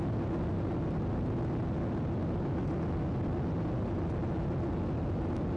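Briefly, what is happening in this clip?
Jet airliner cabin noise in flight: a loud, steady roar of engine and airflow, heaviest in the low end, with no break.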